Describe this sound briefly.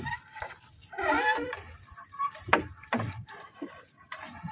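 Wet monofilament gillnet being hauled and handled by hand in a small wooden outrigger boat: water dripping and splashing off the mesh.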